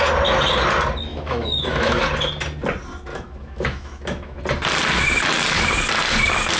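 Cordless impact wrench running in several long runs from about four seconds in, spinning the wheel bolts off, and loudest of all. Before that, uneven clanking and rattling as a floor jack is worked under the car.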